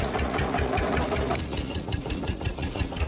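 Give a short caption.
Diesel tractor engine running with a rapid knocking beat.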